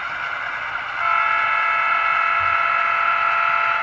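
Sound-equipped HO-scale model diesel locomotive sounding its horn: one steady multi-note chord held for about three seconds, starting about a second in, over a steady background hiss through the model's small speaker.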